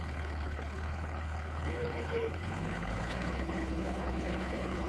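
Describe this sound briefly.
New Holland LB75 backhoe loader's diesel engine running as the machine works its loader bucket and moves about.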